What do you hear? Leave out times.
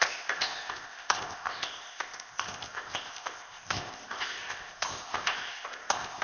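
Table tennis rally of forehand topspins: a quick, uneven run of sharp ball clicks off rackets and table.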